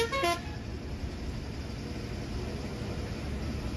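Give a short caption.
Bharat Benz sleeper coach running at speed, its engine and road rumble heard from inside the cabin.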